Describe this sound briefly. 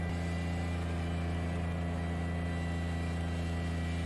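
Kubota BX sub-compact tractor's three-cylinder diesel engine running at a steady speed while the front loader bucket pushes snow, heard from inside the cab.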